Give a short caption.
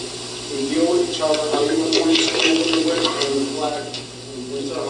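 A person talking away from the microphone in a large echoing room, words indistinct.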